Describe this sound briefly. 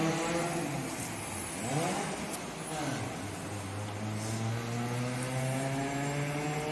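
Road traffic: car engines running and accelerating past.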